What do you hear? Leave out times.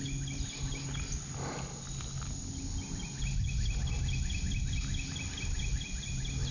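Insects trilling in rapid pulses over a steady high drone.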